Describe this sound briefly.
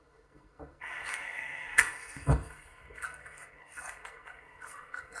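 A gas stove burner being lit under a frying pan.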